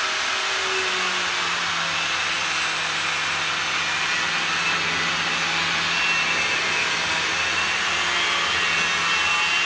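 Handheld electric angle grinder running steadily, its disc cutting into a frozen, rock-hard fruit: a steady motor whine under a grinding hiss.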